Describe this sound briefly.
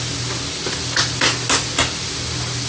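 Strips of sirloin steak sizzling in butter in a frying pan while being stirred with a wooden spatula, with a steady hiss and a few faint ticks.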